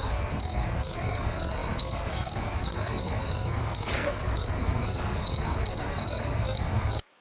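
An insect chirping in a steady, even rhythm of short high-pitched chirps, about three a second, over a low rumble. It cuts off suddenly near the end.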